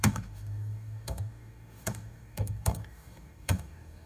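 Slow, uneven typing on a laptop keyboard: about ten single key clicks, with short and longer gaps between them.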